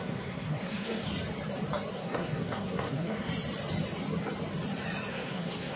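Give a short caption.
Vegetables sizzling in a hot wok as they are stir-fried, with scattered taps and scrapes of a wooden spatula against the pan.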